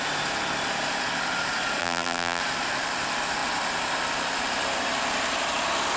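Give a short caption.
Class 165 Turbo diesel multiple unit approaching and running slowly alongside the platform.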